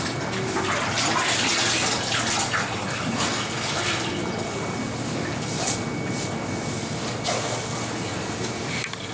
Sound effects > Other
Mild spin mop with dripping and passing over floor. Recorded with Zoom H4n Pro.
Water, Pail, Spin, Mop